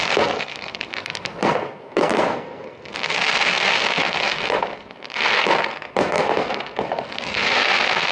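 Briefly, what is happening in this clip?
Aerial fireworks bursting overhead.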